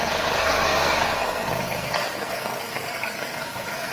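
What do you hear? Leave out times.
Mercedes W203's 2.0-litre M111.951 inline-four petrol engine running with the bonnet open.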